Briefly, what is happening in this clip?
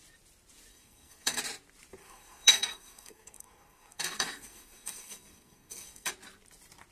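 Scattered clinks, knocks and scrapes of pots, dishes and metal utensils being handled, with a little liquid dripping or pouring.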